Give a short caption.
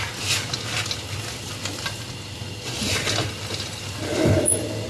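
Wooden spatula stirring sugar-coated peanuts in a metal pan: the dry, sugar-crusted nuts scrape and rattle against the pan in irregular strokes.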